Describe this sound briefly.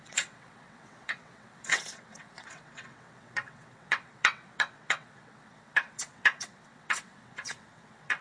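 Plastic toy minifigures being handled and set down on a hard, smooth tabletop: irregular sharp clicks and taps.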